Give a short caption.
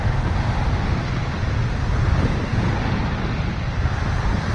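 Airflow of a paraglider in flight buffeting the microphone: a steady rushing wind noise, heaviest in a low rumble.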